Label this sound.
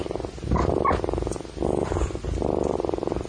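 cat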